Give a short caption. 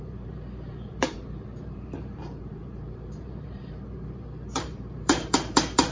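A metal spoon stirring butter sauce in a stainless steel saucepan, clinking against the pan in scattered sharp taps.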